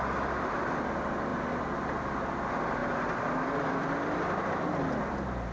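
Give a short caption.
Vehicle engine running while driving along a rough country road, with road and wind noise throughout.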